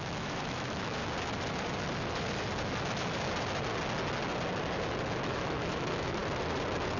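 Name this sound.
rocket engine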